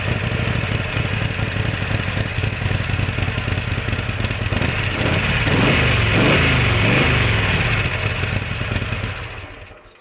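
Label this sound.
motorcycle engine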